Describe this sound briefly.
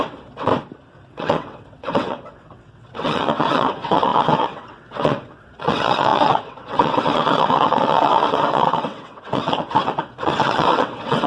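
Battery-powered Tyco Big Bad Kong RC monster truck's electric drive motors and gears whining in many short bursts and a few longer runs as the truck is driven and flipped up into wheelies. The pitch rises each time the motors spin up.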